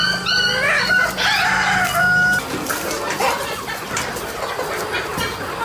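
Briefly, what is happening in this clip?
Chickens clucking and calling on and off, with several runs of quick repeated calls.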